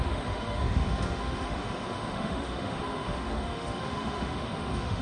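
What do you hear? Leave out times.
Hairdryer used as the blower of a charcoal forge, running steadily: a thin whine over an even rush of air forced up through the burning charcoal.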